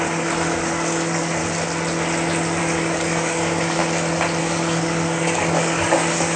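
Chopped onion and green chillies sizzling steadily in hot oil in a karai, just after going into the pan, over a steady low hum.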